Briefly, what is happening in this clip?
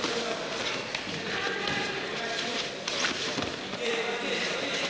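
Wrestlers' feet and bodies knocking and shuffling on a canvas-covered mat, with a few sharp thumps, under voices calling out from around the mat in a large hall.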